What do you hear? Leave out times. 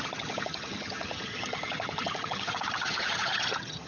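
Water pouring and trickling beside a kayak.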